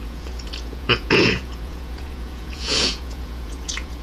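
Mouth and breath sounds of a man eating ramen: a short loud breathy burst about one and a half seconds in, and a softer hissing breath around three seconds in, over a steady low hum.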